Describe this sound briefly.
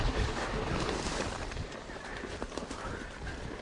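Wind buffeting the microphone of a camera on a mountain bike riding fast down a wet dirt trail, mixed with the rumble of the tyres and knocks and rattles from the bike over the ground.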